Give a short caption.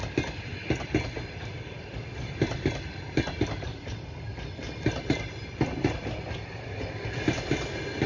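Passenger coaches rolling past, their wheels clicking repeatedly over rail joints over a steady rumble.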